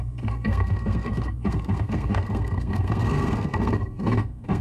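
Consew 226 industrial walking-foot sewing machine stitching through vinyl upholstery: the steady hum of its clutch motor under a fast, even clatter of needle and feed strokes. The machine is being test-sewn right after a hook replacement to check the hook timing.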